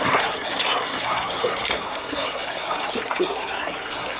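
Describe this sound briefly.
A small river running, a steady trickle of water with scattered small splashes and plinks.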